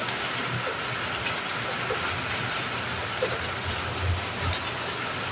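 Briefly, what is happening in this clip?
Steady rain falling, an even hiss with scattered light drip ticks.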